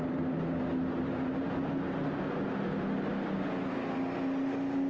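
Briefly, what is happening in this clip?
Light-limited super stock pulling tractor engine at full power dragging a weight sled.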